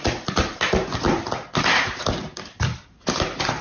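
Tarot cards being shuffled and handled: a quick, irregular run of taps and snaps, loudest a little under two seconds in, with a brief pause near the end before a few more.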